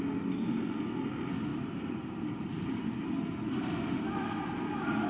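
Steady hum of a large sports hall's room noise, with faint distant voices of players calling on court from about three and a half seconds in.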